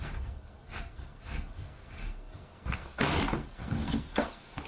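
A series of knocks and clacks from handling workshop gear, the loudest a short rattling clatter about three seconds in, followed by two sharper knocks.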